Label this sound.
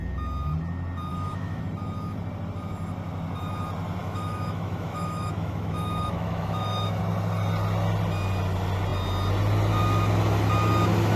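reversing alarm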